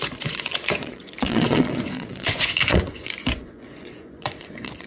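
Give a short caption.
Packaging of a small perfume box being handled and unwrapped by hand: light crinkling and rustling with a string of small clicks and taps.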